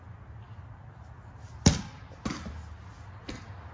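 A boy kicking a medicine ball: one sharp, loud thud about two seconds in, then two fainter thuds, over a steady low rumble.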